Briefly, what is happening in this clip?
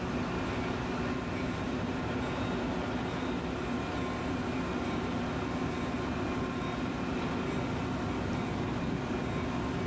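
Metra commuter train standing at a station platform with a steady mechanical hum.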